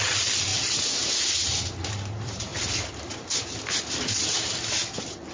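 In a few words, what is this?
aluminium foil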